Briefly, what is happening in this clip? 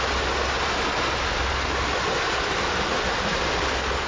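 Small waves of a calm sea lapping and washing onto a sandy beach in a steady, even wash.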